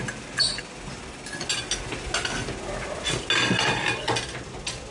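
Dishes and cutlery clinking on a dining table as bowls and utensils are handled. The sharp clinks come in scattered bunches, the loudest about three and a half seconds in.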